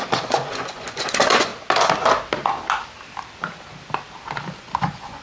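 Hard plastic vacuum cleaner attachments being handled: a quick run of clicks, knocks and scrapes as the floor brush head is worked off the extension tube and a wide nozzle is picked up, loudest about one and a half to two seconds in, then a few lighter knocks.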